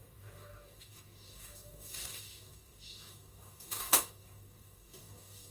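Large garden leaves rustling as they are handled and gathered, with one sharp snap about three and a half seconds in as a leaf stalk is severed.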